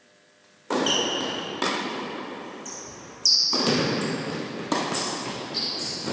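Tennis balls struck with a racket and bouncing on an indoor court: a run of sharp hits about a second apart, each with a brief high ring and a long echo in the hall. The loudest hits come about a second in and about halfway through.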